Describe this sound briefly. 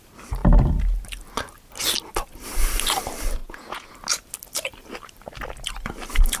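A person biting into and chewing juicy fruit noisily, munching with wet crunches at an irregular pace and short pauses between mouthfuls.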